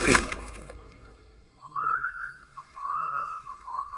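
A loud crash in the first half-second, then quiet. From a little before halfway a thin whistle starts, wavering up and down in pitch.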